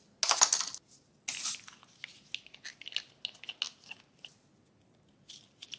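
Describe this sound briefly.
Glitter slime being squished and pulled by hand in a plastic mould: irregular sticky crackling and tearing sounds.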